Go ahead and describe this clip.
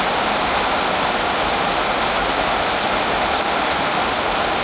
Morning Medium Storm - Atmosphere With Thunders
Recorded with:
Rode NTG3
Tascam DR40X